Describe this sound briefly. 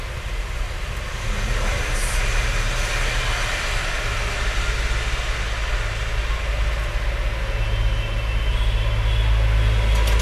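Steady low rumble, like an engine or traffic running.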